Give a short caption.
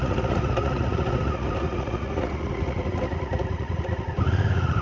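Honda Africa Twin's parallel-twin engine running under a rider's throttle, its pitch rising and falling several times as it accelerates and eases off.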